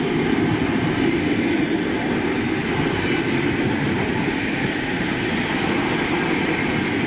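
CRH high-speed electric train moving along a station platform: a steady rumble of wheels and running gear, with a faint whine that slowly rises in pitch as the train gathers speed.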